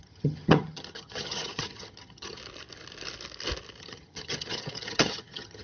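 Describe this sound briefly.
Thin clear plastic bag crinkling as it is snipped open with scissors and a plastic model-kit sprue is pulled out of it. A few sharp clicks stand out.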